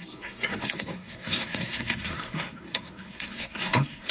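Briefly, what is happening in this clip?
Scattered light clicks, knocks and scrapes of a wrench and metal hose fittings being handled.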